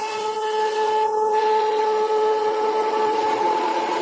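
Roll forming machine for pallet-rack beams running: a steady whine over a constant hiss.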